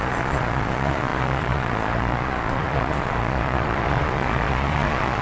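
Steady buzzing hum of a mass of honey bees from an opened, full hive.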